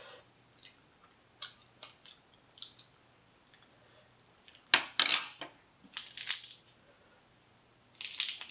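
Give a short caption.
Close-up eating sounds of cooked blue crab being picked apart and eaten: scattered small clicks and crunches of shell, with short wet mouth noises.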